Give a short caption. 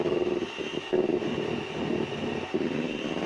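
Electric hand mixer running, its beaters whipping egg whites and sugar into meringue that is reaching stiff peaks: a steady motor whine whose level wavers as the beaters move through the bowl.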